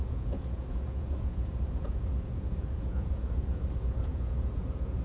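Steady low rumble of an AVE Series 103 (Siemens Velaro) high-speed train running at speed, heard from inside the passenger cabin, with a faint steady hum and a few light clicks.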